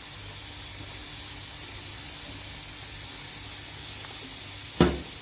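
Grated tomato and garlic sauce frying in a pan, a steady sizzling hiss, with one sharp knock near the end.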